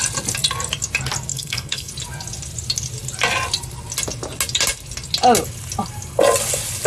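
A ladle stirs and scrapes hot cooking oil in a pot, clicking against the sides. About two-thirds of the way through, chopped onions are tipped into the oil and it starts to sizzle steadily.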